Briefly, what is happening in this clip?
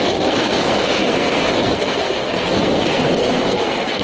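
Wind buffeting the microphone of a camera carried by a cantering horse's rider, with the horse's hoofbeats on turf underneath.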